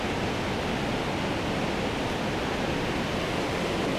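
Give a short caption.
Steady rushing of river water, an even noise that holds at the same level throughout.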